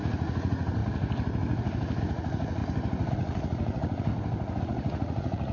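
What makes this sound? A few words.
power tiller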